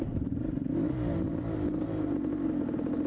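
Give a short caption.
Quad (ATV) engine running on a dirt trail, its pitch rising and falling as the throttle is worked.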